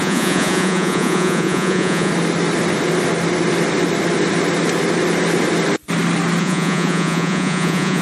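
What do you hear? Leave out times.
SA137 diesel multiple unit standing and idling: a steady engine drone with a constant low hum.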